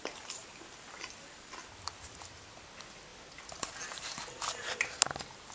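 A long-haired grey cat grooming itself close to the microphone: faint, scattered wet licking clicks that grow thicker and louder in the second half, the loudest click just after four and a half seconds in.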